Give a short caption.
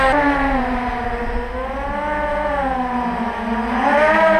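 Brushless motors and propellers of an X8 coaxial octocopter whining in flight.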